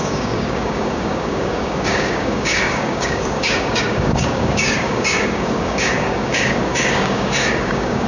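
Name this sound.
crow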